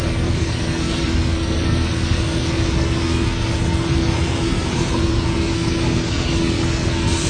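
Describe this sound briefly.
Cabin noise of a Piper PA-28-160 Cherokee in cruise flight: the steady drone of its four-cylinder Lycoming O-320 engine and propeller, a low hum with a constant higher tone over it.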